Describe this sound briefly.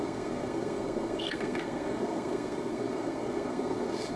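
Plastic drink bottle being handled.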